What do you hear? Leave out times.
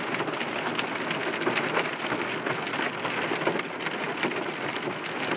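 Heavy rain mixed with hail pelting a car's roof and windshield, heard from inside the car: a dense, steady drumming full of sharp little ticks.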